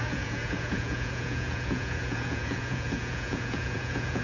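Steady hum of an electric stall fan, with a faint high tone, under irregular light clicks and knocks.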